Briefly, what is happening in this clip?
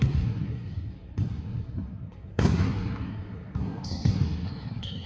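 Indoor volleyball play in a gym: repeated sharp knocks of the ball being hit and bouncing.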